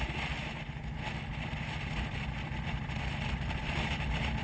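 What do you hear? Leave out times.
Motorcycle engine running steadily at cruising speed, heard from on the bike, under a constant rush of wind noise.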